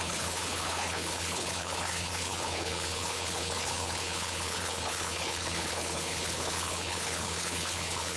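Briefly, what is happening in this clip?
Motorboat engine running steadily at speed, with water and spray rushing past the hull.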